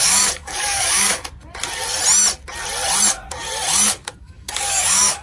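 Old cordless screwdriver's motor triggered in about seven short bursts, each spinning up and stopping within a second, run this way to show that the forward/reverse switch works.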